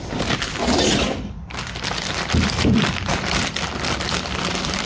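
Thin plastic bag crinkling as a new lawn tractor starter motor is unwrapped from it by hand, with a brief low thud a little past the middle.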